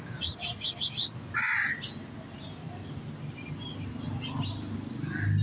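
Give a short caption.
Crows cawing several times, including a quick run of about five short caws; later, small birds chirp over a low rumble.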